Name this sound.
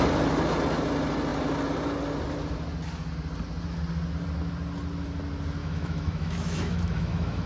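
cement mixer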